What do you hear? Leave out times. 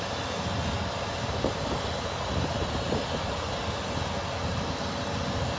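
Truck-mounted water well drilling rig running steadily, its engine and drilling machinery giving a constant loud drone.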